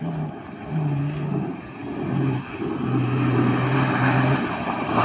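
Off-road 4x4's engine revving in uneven bursts of held throttle as it drives up a muddy track, getting louder over the last few seconds as it comes closer.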